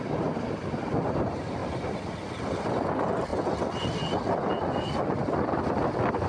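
Wind buffeting the phone's microphone, a loud, steady rumble. Two faint, brief high double chirps come about three and a half and four and a half seconds in.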